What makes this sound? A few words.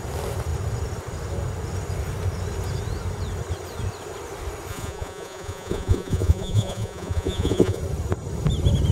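insect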